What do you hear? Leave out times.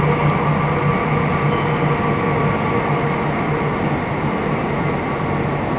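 A steady low mechanical hum over a constant rushing noise, with one strong unchanging low tone and fainter steady tones above it. The level holds even throughout.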